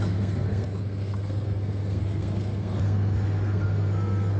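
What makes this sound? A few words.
refrigerator hum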